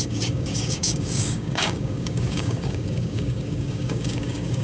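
Marker pen writing on a paper score sheet: a few short scratchy strokes in the first two seconds, with a sharp tap near the two-second mark, over a steady low room hum.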